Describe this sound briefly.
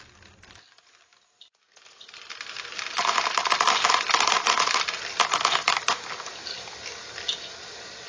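Batches of small plastic Great Ball Contraption balls clattering off a LEGO module's ramp into a clear plastic bin, in dense rattling spells.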